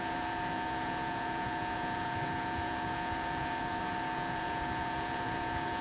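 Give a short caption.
Steady electrical hum made of several fixed pitches over a hiss, with no other sound rising above it.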